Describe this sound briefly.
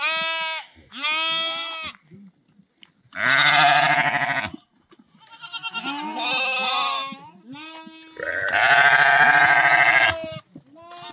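A flock of small livestock bleating, many animals calling one after another. Short, thinner calls come between about five long, loud, harsh bleats.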